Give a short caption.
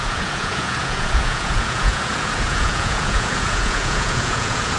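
Small river waterfall rushing over rock steps: a steady noise of falling water that grows gradually louder as the microphone nears it.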